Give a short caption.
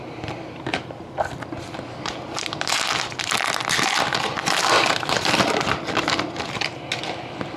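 A few light clicks of trading cards being handled.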